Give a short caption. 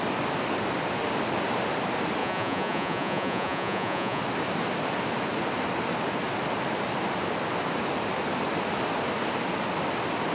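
Steady rush of the flood-swollen Oxtongue River pouring through whitewater rapids and falls, with the river running high after heavy spring rains.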